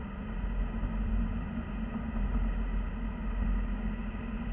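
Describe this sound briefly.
Car cabin noise while cruising on a highway: a steady low rumble of tyres, engine and wind with no change in pace.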